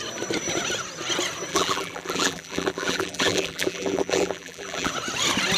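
1/10-scale electric RC rock crawler climbing over rocks, its motor and gear drivetrain whining under load, with a thin steady high whine and short clicks and clatter of the tyres and chassis on rock.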